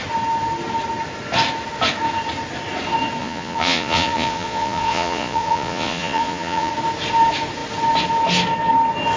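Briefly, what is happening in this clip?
Wooden mallet striking a die-cast aluminium engine block, irregular sharp knocks over a steady machine whine.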